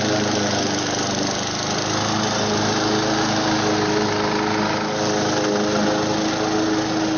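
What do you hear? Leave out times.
Honda HR194 push mower's small petrol engine running steadily under load while the blade cuts grass, with slight shifts in pitch and level as it is pushed along. It keeps running off choke now that its carburetor fault has been repaired.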